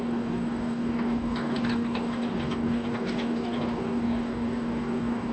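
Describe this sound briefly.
Satellite telex terminal clattering in runs of fast mechanical clicks, from its printer and keyboard, as a link with the shipowner is set up. Under the clicks runs a steady low hum.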